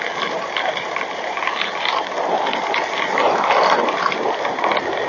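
Wind and road noise from a Honda Vario motor scooter on the move, with scattered small clicks and knocks over the rough road.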